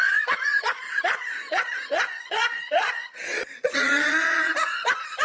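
A person laughing hard: a long run of short ha-ha bursts, about two or three a second, then a longer drawn-out laugh near the end.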